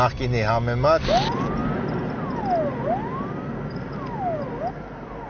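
A man speaks briefly; then, about a second in, a siren starts wailing, its pitch rising and falling about every second and a half and slowly getting quieter.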